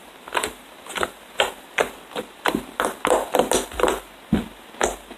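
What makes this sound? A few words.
slime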